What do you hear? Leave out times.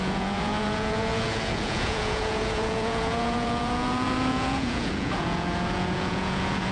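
Reliant 750cc OHV four-cylinder engine of a Jeffrey Mk3b historic sports racing car under hard acceleration, its note climbing through the revs and dropping back at gear changes and braking, several times over. Wind and road rush fill the open cockpit behind it.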